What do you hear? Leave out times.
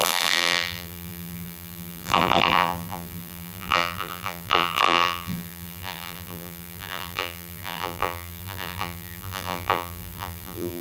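Clicks, knocks and rattles of plastic and metal parts being handled and fitted as a Husqvarna T540i XP cordless chainsaw's guide bar, chain and side cover are put on with a small tool, with a few sharper knocks on the workbench.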